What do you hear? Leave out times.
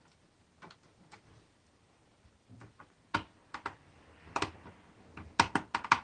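Small screwdriver driving screws back into a laptop's plastic bottom cover.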